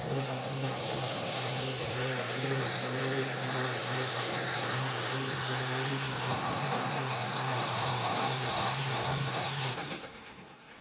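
Diesel pulling tractor at full throttle dragging a weight-transfer sled, the engine running loud and steady at high revs with a high whine over it. About ten seconds in, the engine is cut and the sound drops away quickly, leaving faint rhythmic clicking.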